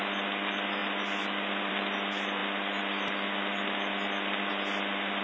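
Homebuilt CoreXY 3D printer running mid-print, heard as a faint, steady hum that does not change.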